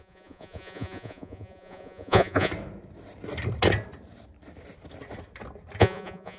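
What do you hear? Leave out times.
Metal clanks and scrapes of a small trailer's coupler being fitted onto an ATV's hitch ball.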